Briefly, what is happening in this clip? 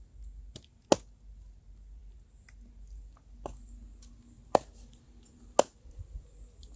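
Knife chopping food on a cutting board.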